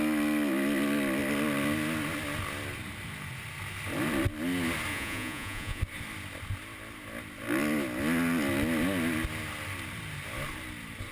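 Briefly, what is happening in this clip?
Motocross dirt bike engine heard from the rider's helmet camera, revving hard and easing off in turn as the bike is ridden round the track.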